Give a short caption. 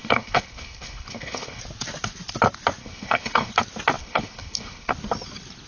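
Hands patting and slapping a round of bread dough flat on a wooden board.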